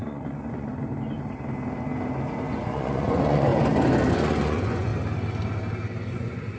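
Car engine idling, heard from inside the cabin as a steady low hum. A broader rush of vehicle noise swells and fades about three and a half seconds in.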